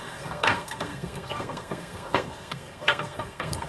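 Meat grinder mincing tomato pieces: continuous mechanical grinding with three sharper clicks along the way.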